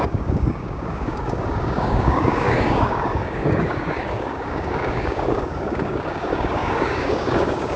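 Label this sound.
traffic; wind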